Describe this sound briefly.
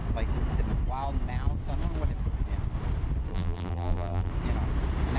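A man talking on a city street, with a steady low rumble of wind on the microphone and passing traffic under his voice.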